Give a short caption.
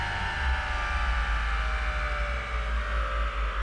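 Toyota 2GR-FE V6 engine on a chassis dyno: a few short revs that rise and fall.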